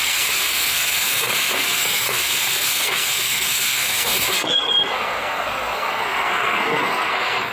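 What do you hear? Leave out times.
Oxy-fuel cutting torch cutting through steel plate: a loud, rushing hiss in two long stretches with a short blast between, dropping to a softer flame hiss in the gaps.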